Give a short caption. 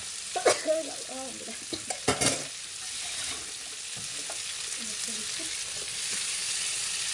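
Chili and spice paste sizzling in a frying pan as raw goat meat chunks go in.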